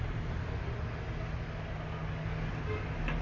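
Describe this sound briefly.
Steady low mechanical rumble with a constant hum underneath, holding at an even level throughout.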